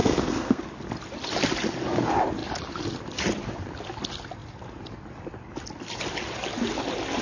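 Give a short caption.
Paddle strokes splashing and dripping in river water as an inflatable kayak is paddled to the bank.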